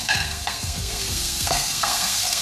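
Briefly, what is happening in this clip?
Diced red onion sizzling as it hits hot oil in a frying pan, with a steady hiss throughout.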